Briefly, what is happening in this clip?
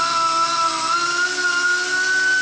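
Hand-held power drill run in several short trigger bursts, its pitch swooping up and down.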